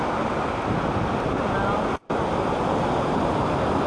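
Loud, steady rushing noise, with faint voices underneath. It cuts out for a split second about two seconds in, then resumes.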